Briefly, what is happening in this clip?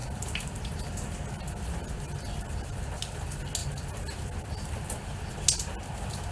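Rain falling during a thunderstorm.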